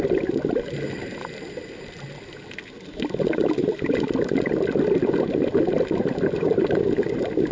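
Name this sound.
scuba bubbles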